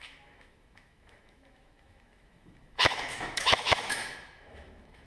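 Airsoft guns firing: a quick string of four or five sharp cracks about two and a half seconds in, lasting a little over a second.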